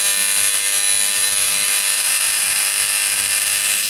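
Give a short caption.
Steady, high-pitched electrical buzz of high-voltage discharges arcing through magnesium shavings.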